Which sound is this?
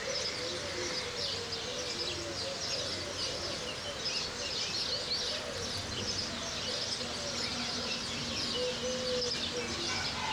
Soundscapes > Nature
Birds village Azores
birds in Agua de Alto, Azores
birds, nature